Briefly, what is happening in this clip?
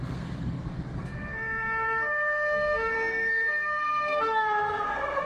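Emergency vehicles on a call: a low engine rumble with a faint siren stepping between two pitches in the distance.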